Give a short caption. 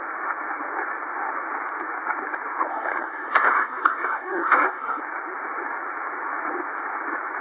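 Shortwave static from an XHDATA D-808 receiver's speaker in upper-sideband (SSB) mode, on the 6676 kHz Mumbai Volmet channel.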